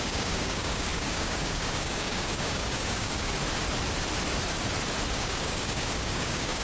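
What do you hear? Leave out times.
Steady, loud hiss of static-like noise, even across high and low pitches, with no other sound.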